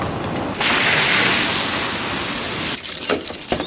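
A steady hiss, louder from about a second in, then a run of sharp clicks and knocks near the end as a hand works the handle of a locked shop door.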